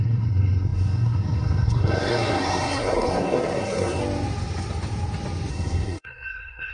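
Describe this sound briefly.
Union Pacific diesel freight locomotives sounding their multi-chime air horns. First comes one blast with a slightly falling pitch over the low rumble of the approaching locomotives.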